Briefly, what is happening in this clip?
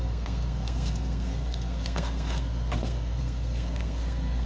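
Paper clippings rustling and sliding as fingers rummage through a plastic tray of cut-out words, with scattered light clicks and taps, over a steady low hum.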